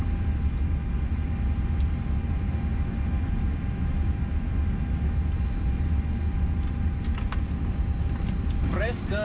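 Steady, loud low rumble of air-handling and equipment-cooling noise in a powered airliner cockpit, with a thin steady hum over it and a few light clicks near the end.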